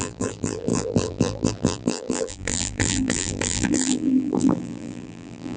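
Handheld wire brush scrubbed back and forth over a steel file's teeth: quick scratchy strokes at about five a second, then a few louder, slower strokes at about three a second, ending with a single click.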